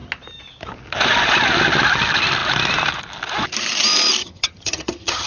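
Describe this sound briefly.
Cordless DeWalt driver running as it drives screws into a plastic door frame.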